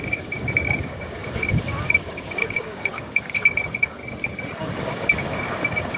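Metal on a dog's collar jingling repeatedly as a Rhodesian Ridgeback and an Afghan hound play-fight, one steady high ring pulsing with their movements, over the scuffle of paws in sand and a few low play-growls.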